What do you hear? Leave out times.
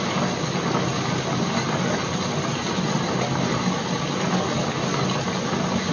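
Homemade bubble-wall fountain running: an air pump drives air through an air stone, and the bubbles rise through the water-filled plexiglass panel in a steady hissing, bubbling rush with a low hum underneath.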